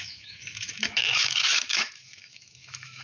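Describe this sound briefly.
Green husks being torn off fresh corn cobs by hand: crisp ripping and rustling of the leaves with a few sharp snaps.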